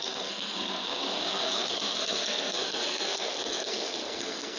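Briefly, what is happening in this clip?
00 gauge model train, a Hornby Ruston shunter hauling small four-wheel coaches, running along the track: a steady whirring rattle of motor and wheels on the rails with light clicks over the track joints. It grows louder as the train passes close by.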